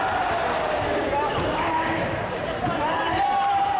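Several voices shouting and calling out over one another during a karate kumite bout, with thuds of bare feet on the competition mats.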